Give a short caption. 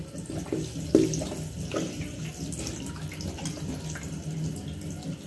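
Water running from a hand shower lying in a bathtub.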